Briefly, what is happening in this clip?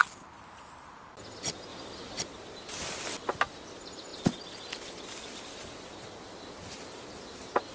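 Wooden sticks knocking and rubbing together as they are held and lashed with cord, heard as a string of separate sharp knocks over faint outdoor background.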